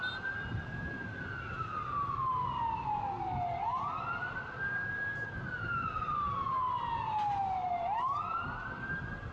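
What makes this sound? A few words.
siren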